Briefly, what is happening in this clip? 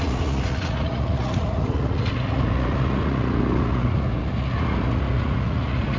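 Diesel farm tractor engine running steadily, its pitch and note changing a few times.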